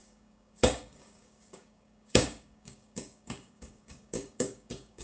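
Hands slapping and patting baguette dough on a floured worktop as it is pressed flat and folded: two sharp slaps, then a quick run of lighter pats, about three a second.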